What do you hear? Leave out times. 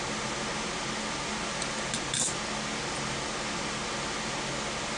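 Steady fan-like hum of the room at the workbench.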